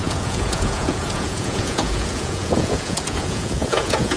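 Heavy rain pouring down in a thunderstorm: a dense, steady hiss of rain on the ground, with a few sharp ticks from about two and a half seconds in.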